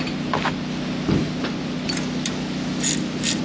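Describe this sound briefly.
Hammer striking a brass punch against the wheel hub's cone washers to loosen them.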